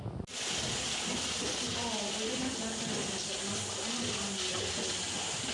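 Water splashing steadily as swimmers kick across a swimming pool, a continuous hiss that starts abruptly under half a second in.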